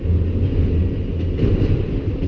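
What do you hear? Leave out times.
Freight cars of a CN manifest train rolling past: a steady low rumble of steel wheels on rail.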